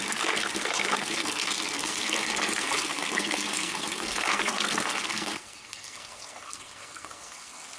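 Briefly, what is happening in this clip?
Water pouring from an overhead pipe into a full metal basin, with mussel and snail shells clattering against each other and against the metal as they are rinsed by hand and put into a steel pot.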